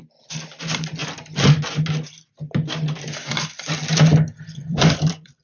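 Handling noise from the extruder and the filament feed tube being worked by hand: irregular rustling, scraping and knocks of plastic, with a low hum that comes and goes with each sound.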